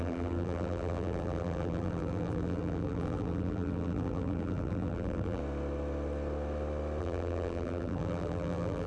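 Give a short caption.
Sport bike engine running under way, its revs drifting gently up and down.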